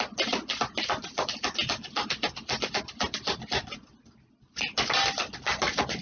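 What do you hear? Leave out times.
A Kipper fortune-telling card deck being shuffled by hand.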